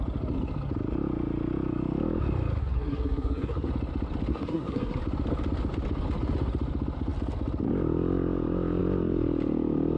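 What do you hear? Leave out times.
Yamaha dirt bike engine being ridden on a trail.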